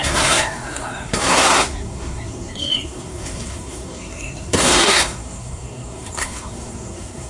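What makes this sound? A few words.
hoe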